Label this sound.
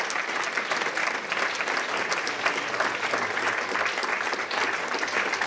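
audience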